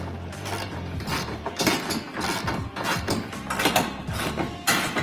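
A 9/16 socket ratchet clicking in short runs as it tightens steel bolts and nylock nuts on a UTV cargo rack's bed-rail mount, with metal tool-on-bolt clinks. The clicking is loudest about one and a half seconds in and again near the end.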